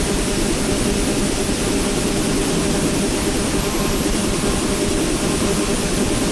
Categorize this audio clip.
Soundscapes > Nature